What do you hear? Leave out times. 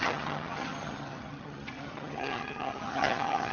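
Ice hockey game in an indoor rink: players and spectators shout at a distance, with sharp clacks of sticks and puck now and then over a steady low rink hum.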